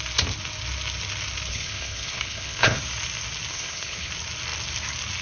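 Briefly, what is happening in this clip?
Oil sizzling in a stainless steel wok with browned garlic and ginger.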